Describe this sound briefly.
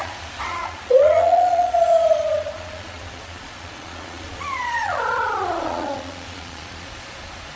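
French bulldog puppy calling: a few short whining yips.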